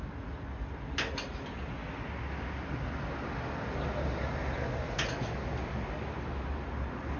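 A metal spoon clinks lightly twice as chili is spooned onto an omelet on a plate, over a steady low background rumble.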